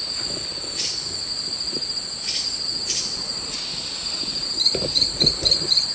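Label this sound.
insects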